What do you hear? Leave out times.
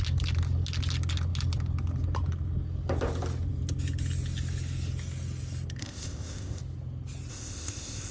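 Aerosol spray paint cans hissing in short bursts, with scraping and handling noise, over a steady low rumble.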